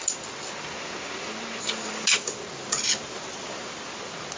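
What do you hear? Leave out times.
A few scattered light metallic clicks and taps as a soldering iron's metal barrel and fittings are handled and pushed together by hand.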